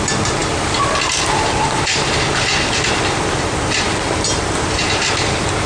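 Scattered light clicks and clinks of thin metal greenhouse frame tubes being handled and knocked together, at irregular intervals, with one faint ringing note that fades about a second in.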